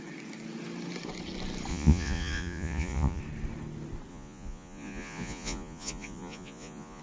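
Spinning fishing reel cranked during a cast and retrieve: a steady mechanical whir with scattered clicks, over a low wind rumble on the microphone.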